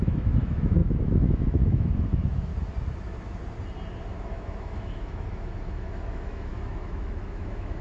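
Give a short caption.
Low, steady hum in the cab of a parked, switched-on 2017 Ford F-150.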